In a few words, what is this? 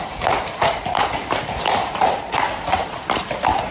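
horse hooves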